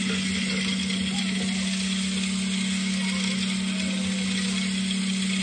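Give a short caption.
Small 150 rpm DC gear motor running steadily with an even hum and hiss as it winds in the string that lifts the model bridge deck.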